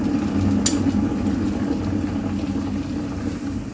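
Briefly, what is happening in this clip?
1976 Swan Automatic DeLuxe chrome electric kettle rumbling steadily as its water heats towards the boil.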